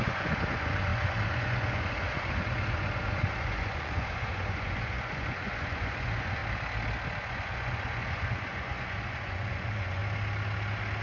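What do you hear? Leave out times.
Engine of a 1995 Ford tandem-axle tender truck idling steadily as a low, even hum.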